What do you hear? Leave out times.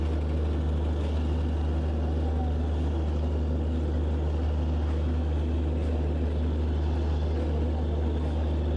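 Heavy diesel engine of a departing train running steadily, a deep, constant drone that does not change in pitch or level.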